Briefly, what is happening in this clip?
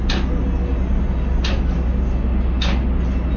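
Steady low rumble of a container crane's machinery heard inside the operator's cab, with a handful of sharp clicks or knocks spread through it.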